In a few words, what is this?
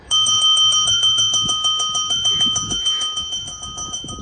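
station bell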